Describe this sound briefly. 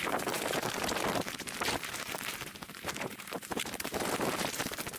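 Rough, crackling noise on a body-worn GoPro's microphone while walking: wind buffeting the mic and the crunch and scuff of steps on a gravel footpath.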